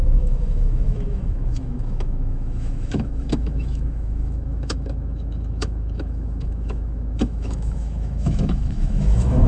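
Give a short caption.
Ford Ranger pickup heard from inside the cabin.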